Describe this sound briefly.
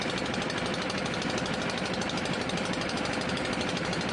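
Boat engine clattering rapidly and steadily.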